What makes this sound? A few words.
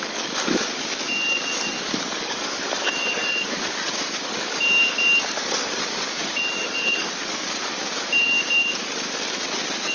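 dog beeper collar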